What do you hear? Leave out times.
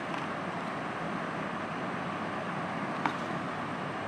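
Steady whooshing hum of a room air conditioner.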